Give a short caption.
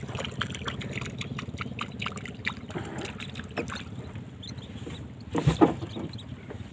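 Water lapping and trickling against the hull of a small wooden boat.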